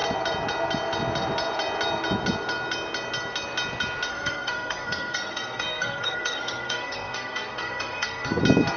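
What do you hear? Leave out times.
Horn of VIA Rail F40PH-3 diesel locomotives sounding as the train approaches.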